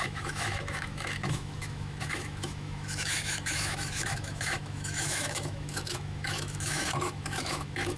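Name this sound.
frost scraping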